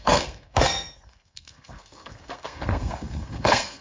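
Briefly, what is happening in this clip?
Walther PDP Steel Frame pistol fired in quick strings.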